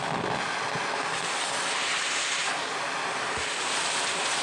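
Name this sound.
vacuum cleaner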